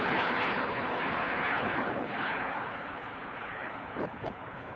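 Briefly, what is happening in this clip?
Antonov An-124-100's four Progress D-18T turbofans at climb power as the jet passes overhead after takeoff.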